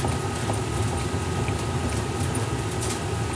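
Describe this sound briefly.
Bat-rolling machine's rollers turning and pressing a DeMarini bat barrel during a hand-cranked heat roll, breaking in the bat: a steady low rumble with light scratchy patter and scattered small ticks.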